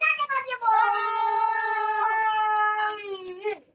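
A child holding one long, high wailing vocal note for about three and a half seconds. The pitch slides down a little at first, then holds steady before it stops.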